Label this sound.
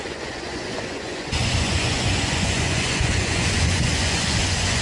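waterfall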